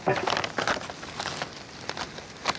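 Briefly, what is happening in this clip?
Chocolate bar wrappers, paper and foil, crinkling and tearing as gloved hands unwrap the bars.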